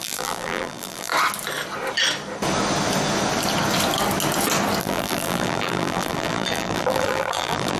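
Metal spoon clinking and scraping in a small ceramic bowl of rice topped with seasoned seaweed, then chewing of the mouthful, with scattered short clicks.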